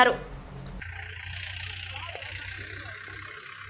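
A voice-over ends in the first moments, and about a second in the sound cuts to faint outdoor field ambience: a steady hiss over a low hum, with scattered faint sounds.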